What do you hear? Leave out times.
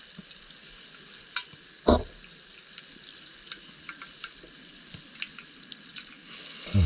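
Underwater sound on a rebreather wreck dive.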